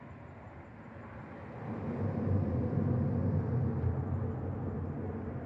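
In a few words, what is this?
vehicle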